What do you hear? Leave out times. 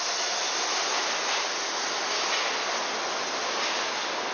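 R44 New York City subway train pulling out of an underground station. A steady whine while it stands.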